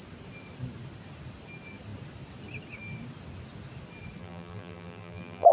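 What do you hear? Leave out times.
Spotted dove (tekukur) cooing.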